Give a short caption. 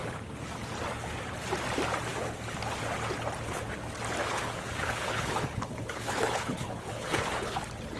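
Wind gusting on the microphone over lake water, with a faint steady low hum underneath.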